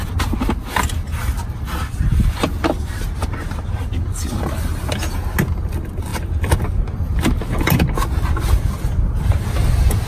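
Plastic Graco Click Connect infant car seat base being shifted and pressed down onto a car's back seat: scattered knocks and clicks of hard plastic, the sharpest about five and a half and seven and a half seconds in, over a low steady rumble.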